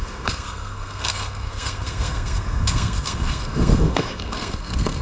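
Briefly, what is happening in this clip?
Axe splitting firewood rounds on a chopping block.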